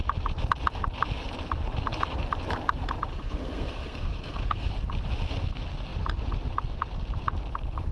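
Wind buffeting the microphone of a GoPro on a mountain bike moving fast down dirt singletrack, over a steady rumble of tyres and trail, with a run of short light ticks, a few a second.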